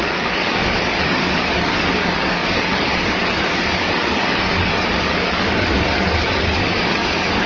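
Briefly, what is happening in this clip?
Heavy thunderstorm rain pouring down, a loud, steady, unbroken rush.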